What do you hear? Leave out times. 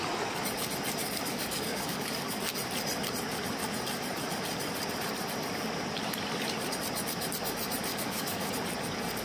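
River water flowing steadily over rocks.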